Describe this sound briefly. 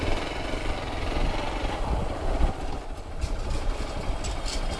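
Motorcycle engine running steadily as the bike rolls slowly at low speed.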